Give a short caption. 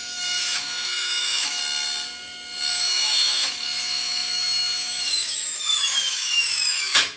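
Table saw with a carbide-tipped blade cutting into a stainless steel vacuum flask as the flask is turned against it, giving a steady high metallic whine.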